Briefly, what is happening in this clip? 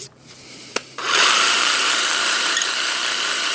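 Parkside 20 V cordless jigsaw/sabre saw, fitted with a longer blade, cutting a straight line through a hard metal sheet. After a few light handling clicks.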